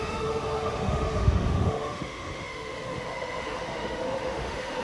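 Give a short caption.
Electric commuter trains, including a JR East E233 series, running past on the tracks. A motor hum slides up and down in pitch over the rumble of wheels on rail, with clicks at the rail joints.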